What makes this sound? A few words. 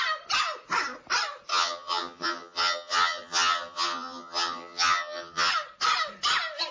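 puppy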